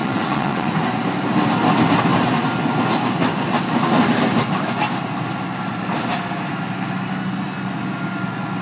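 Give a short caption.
Tractor engine running steadily.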